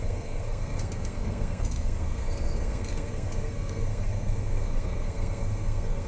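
Steady low rumble of a 1960 Chrysler Saratoga's V8 engine and road noise heard from inside the cabin while cruising, with a few faint clicks between a half and three seconds in.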